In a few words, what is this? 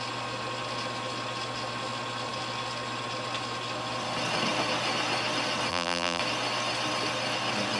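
metal lathe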